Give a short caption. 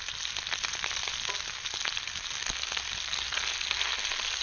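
Sliced meat sizzling and frying on a hot cast-iron griddle pan, turned with wooden tongs.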